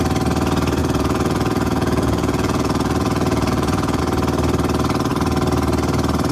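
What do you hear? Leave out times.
Engine of a motorized outrigger boat (bangka) running steadily under way at constant speed, loud and unchanging in pitch.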